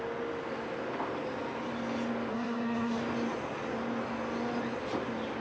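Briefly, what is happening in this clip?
Caterpillar 336 hydraulic excavator working: its engine and hydraulics run with a steady tone while it dumps a bucket of soil into a tipper truck, swings back and digs into a pile of earth. Metallic clanks and knocks come from the bucket and machine.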